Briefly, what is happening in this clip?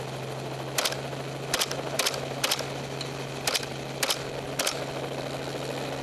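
Rifle shots fired from a helicopter over a steady drone of rotor and engine.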